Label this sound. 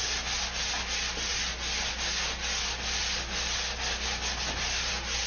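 hand sanding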